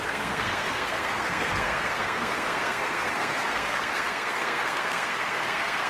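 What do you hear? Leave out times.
Concert-hall audience applauding.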